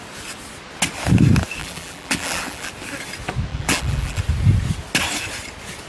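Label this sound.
digging tool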